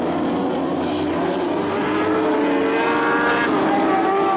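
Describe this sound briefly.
Several winged Lightning Sprint racing cars running on a dirt oval, their engines revving at high pitch and overlapping, each pitch rising and falling as the cars lift off and accelerate through the turns.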